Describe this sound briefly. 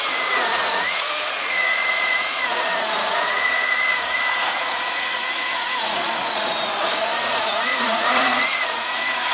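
Milwaukee M18 Fuel brushless cordless chainsaw running at full speed and cutting through a thick log: a steady, loud electric whine of motor and chain whose pitch wavers and dips as the chain bites under load.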